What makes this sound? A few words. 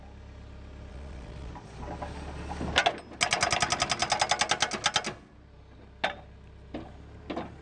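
hydraulic hammer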